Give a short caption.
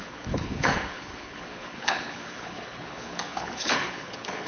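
Aluminium shaft tube of a pole pruner being pushed into its clamp coupling and handled: a string of separate knocks, scrapes and clicks of metal on metal.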